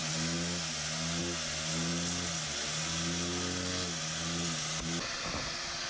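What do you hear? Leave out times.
Vacuum plate seeder's blower running with a steady rush.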